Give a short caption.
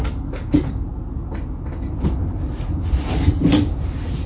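A few light clicks, knocks and rustles of handling at a worktable.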